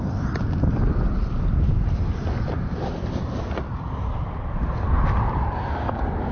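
Wind buffeting the microphone: a steady low rumble, with a few light clicks.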